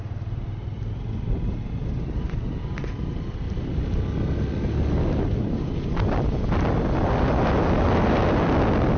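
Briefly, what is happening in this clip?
Wind rushing over the microphone of a moving vehicle, with a low engine rumble underneath.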